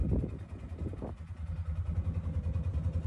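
ODES Dominator Zeus side-by-side UTV engine idling steadily.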